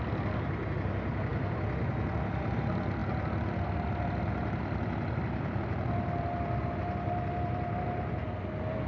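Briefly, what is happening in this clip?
Steady drone of a wooden abra water taxi's engine, heard on board, with water noise around the hull.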